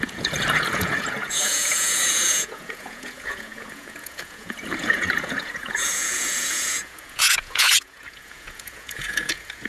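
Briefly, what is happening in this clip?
Scuba diver breathing through a regulator underwater.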